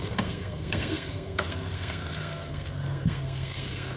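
Dry kindling smouldering on a bed of hot coals, giving off scattered faint crackles and ticks as it heats toward catching, with one sharper pop about three seconds in.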